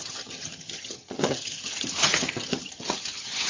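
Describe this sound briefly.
Plastic mailer bag and plastic wrapping crinkling and tearing as they are pulled off a boxed parcel by hand, in irregular rustling bursts.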